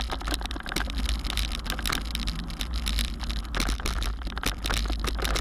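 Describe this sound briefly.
Mountain bike ridden over a rough dirt and gravel trail, heard from a camera on its handlebars: a constant low rumble with many sharp knocks and rattles as the wheels hit bumps.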